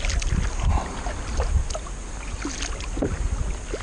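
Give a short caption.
Kayak being paddled on calm water: paddle blades dipping and splashing.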